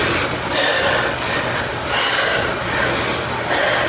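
A woman's hard breathing during crunches: short, sharp breaths through nose and mouth, three of them about a second and a half apart.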